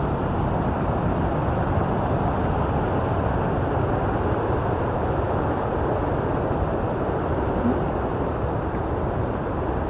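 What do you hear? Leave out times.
Steady rush of the Bow River's fast water running toward Bow Falls, an even unbroken noise.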